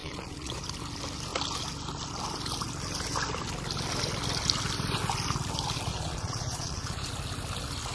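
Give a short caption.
Water gushing steadily from a propeller pump's outlet pipe into a flooded rice paddy. Under it runs the steady hum of the Komatsu G260 two-stroke brushcutter engine that drives the pump.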